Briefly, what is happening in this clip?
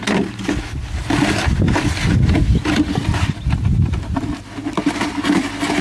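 A knife point cutting and scraping through a large thin plastic water bottle: irregular crackling and scratching of the plastic, with sharp clicks and knocks as the bottle is handled.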